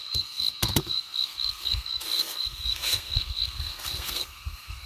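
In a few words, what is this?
insects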